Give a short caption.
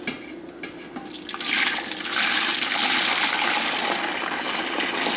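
Thick cooked custard (cream, egg yolks and sugar for an ice-cream base) poured in a steady stream from a saucepan into a container.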